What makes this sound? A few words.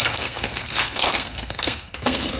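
booster pack wrapper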